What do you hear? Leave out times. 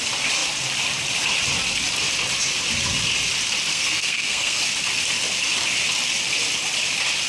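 Heavy rain and hail falling steadily on a wet street, a continuous hiss.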